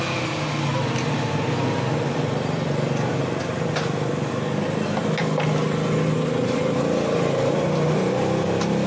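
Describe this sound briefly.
Steady street background of traffic hum and general noise, with a few sharp, widely spaced metal clinks from utensils and a steel tumbler as eggs are handled.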